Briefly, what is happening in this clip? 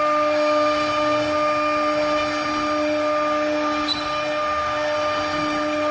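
IR2030 CNC router spindle running with a steady whine while its 12 mm ballnose bit carves a relief into pine wood, the cutting noise going on underneath.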